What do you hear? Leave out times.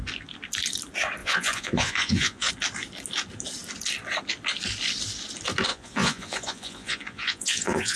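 Close-miked eating with the hands: crunching and wet chewing of crispy fried strands, rice and curry, with lip smacks and mouth clicks and the fingers picking food from a wooden board.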